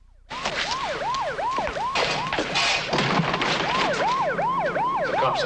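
Emergency vehicle siren starting suddenly under half a second in, a fast yelp sweeping up and down about three times a second, with a second, higher siren joining about halfway through; it sounds like it's coming down the street.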